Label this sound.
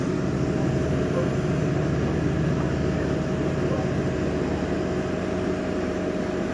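backhoe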